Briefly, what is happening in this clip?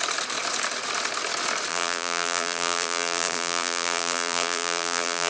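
Small Lego electric motors and their gear trains whirring steadily as they drive a toy car wash's spinning brushes and conveyor. The brush strips flap rapidly against the passing toy.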